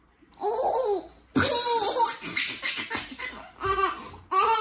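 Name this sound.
baby laughing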